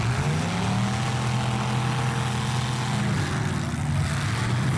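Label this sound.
car engine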